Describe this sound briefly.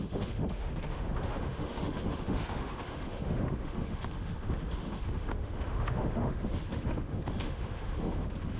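Titanium hardtail mountain bike riding fast down a dirt forest trail: tyres rolling over dirt and roots with constant rattling and knocking from the bike, under heavy wind noise on the microphone.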